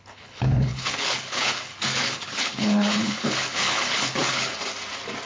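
Tissue paper rustling and crinkling inside a cardboard shoebox as hands dig through it. A dull thump comes about half a second in, and a short hummed vocal sound comes near the middle.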